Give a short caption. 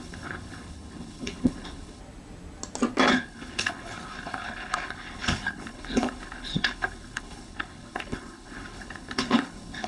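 Plastic clicks, taps and stretches of scraping as a flat metal pry tool works at the small plastic retention latches on the WD My Cloud Home's black plastic drive frame, with a few sharper snaps.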